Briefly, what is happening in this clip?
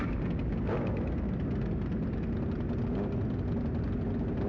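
Many sport motorcycle engines idling together in a tightly packed group, a loud steady drone.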